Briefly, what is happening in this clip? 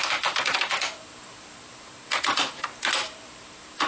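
Kaypro II computer keyboard being typed on: quick runs of key clicks broken by short pauses.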